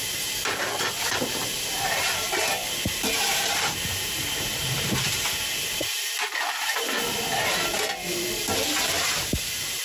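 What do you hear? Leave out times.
Steam locomotive being hand-fired: a steel shovel scraping up coal on the footplate floor and clattering against the firehole, over a steady hiss of fire and steam.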